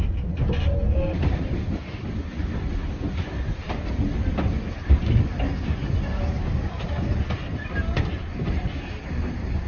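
Train running on rails: a steady low rumble with the clatter of wheels over rail joints.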